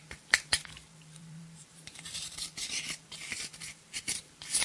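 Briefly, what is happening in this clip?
Baked highlighter powder being scraped and crushed in its plastic compact with a plastic spatula tool.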